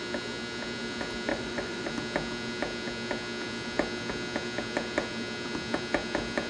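Low steady electrical hum with faint, irregular small ticks, a few a second, as a small paintbrush and touch-up paint are worked against the painted fender.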